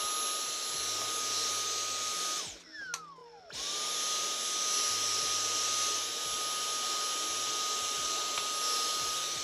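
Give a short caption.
Vacuum cleaner running with a steady high whine as its brush nozzle sucks up incense ash from a glass desktop.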